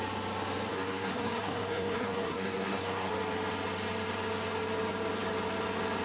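Heavy-haul truck's diesel engine running with a steady drone at low, unchanging revs as it slowly pulls an oversize load on a multi-axle trailer.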